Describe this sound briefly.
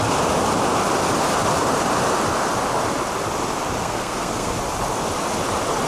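Sea surf breaking on a sandy beach.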